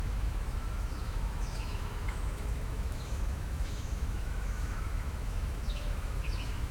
Stallschreiberstraße, Berlin Kreuzberg - residential area, inner yard ambience
Stallschreiberstraße, Berlin Kreuzberg, ambience at an abandoned littel playground between the house, autumn Sunday afternoon
(Sony PCM D50, DPA4060)
Deutschland, 8 November 2020